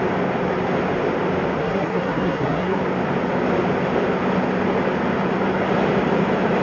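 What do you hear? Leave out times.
Car driving on a country road, heard from inside the cabin.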